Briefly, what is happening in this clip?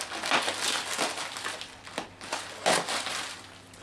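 Plastic bubble wrap crinkling and rustling as it is pulled and unwrapped by hand, with frequent sharp crackles and snaps.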